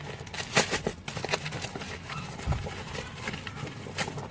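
Coach leather belt bag being handled: its zipper is worked open and the tissue-paper stuffing inside rustles, with scattered small clicks from the zipper pull and hardware.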